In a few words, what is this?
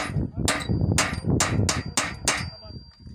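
hammer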